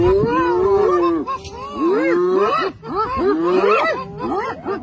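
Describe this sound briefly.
Spotted hyenas giggling and yelping in a rapid run of short rising-and-falling notes, several voices overlapping.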